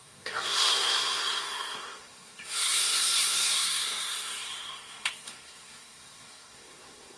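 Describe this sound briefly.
Airy hiss of inhaling through a sub-ohm vape running at 0.28 ohms and 39 watts: two long draws.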